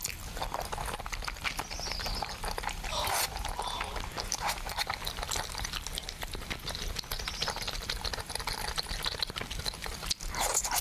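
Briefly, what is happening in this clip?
Close-up eating sounds: chewing and mouth clicks in a dense, unbroken stream of quick clicks.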